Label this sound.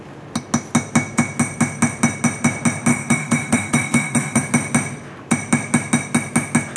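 hammer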